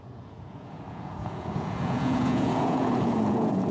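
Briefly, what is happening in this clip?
Rally car engines at full throttle in two clips. The first car closes in and runs past with a steady high engine note.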